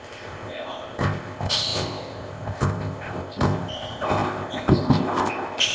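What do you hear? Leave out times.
A squash rally: the ball is struck by racquets and smacks off the court walls again and again, each hit echoing in the enclosed court, with sneakers squeaking on the hardwood floor.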